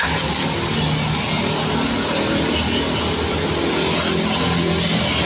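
A motor vehicle engine running steadily, its pitch wavering and swelling a little near the end, with a sharp metallic clink just after the start.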